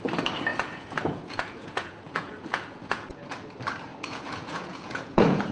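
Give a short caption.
Legged robot (Boston Dynamics BigDog with arm) stepping and shifting on its metal feet.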